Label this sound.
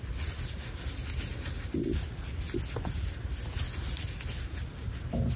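crochet hook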